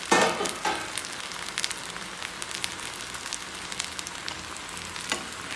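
Ghee sizzling on a hot tawa under frying stuffed flatbreads (paruppu poli) over low heat: a steady soft hiss with fine crackles. A brief louder sound comes about half a second in.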